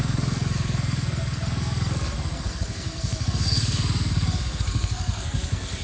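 Low rumble of a nearby motor vehicle's engine running, made of rapid even pulses.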